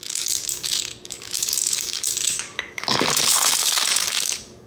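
A chain of toy dominoes toppling: a rapid run of light clicks for about three seconds, then a louder, denser clattering as a heap of dominoes tumbles down, dying away near the end.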